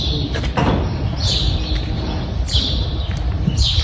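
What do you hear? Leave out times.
Many birds chirping in quick, repeated short calls over a low background rumble.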